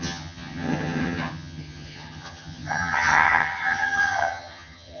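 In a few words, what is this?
rooster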